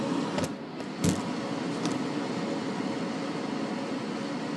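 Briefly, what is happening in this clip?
York gas furnace running.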